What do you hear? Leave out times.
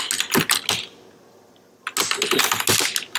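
Typing on a computer keyboard: three bursts of rapid keystrokes separated by short pauses, as commands are entered into a terminal.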